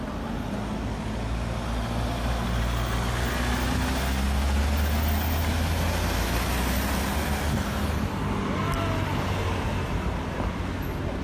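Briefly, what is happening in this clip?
Street traffic, with a van passing close by.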